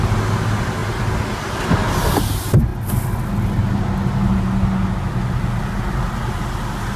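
Power sunroof of a 2014 Mercedes-Benz CLS 550 closing: a low motor whir as the glass panel runs shut, ending in a sharp thump about two and a half seconds in as it seats, followed by a shorter motor hum.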